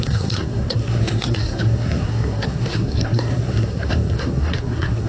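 A person chewing a bite of potato latke with the mouth closed: a run of small crunches and clicks, over a low steady hum.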